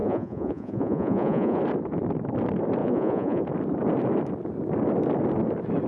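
Strong wind rushing across the microphone, a loud steady rush that dips briefly about half a second in.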